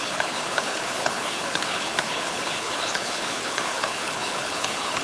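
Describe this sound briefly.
Pileated woodpecker excavating into a tree trunk.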